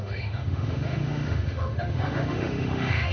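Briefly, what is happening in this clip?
Motor scooter engine running as it rides past close by.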